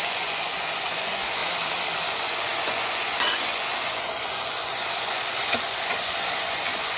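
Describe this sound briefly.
Dried red chillies, garlic and cumin seeds with curry leaves sizzling steadily in hot oil in a nonstick pan, stirred with a spatula, with a few sharp taps of the spatula against the pan.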